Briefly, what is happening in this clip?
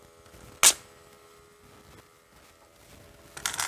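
Pneumatic nail gun firing four single nails into a wooden furring strip, each shot a sharp crack.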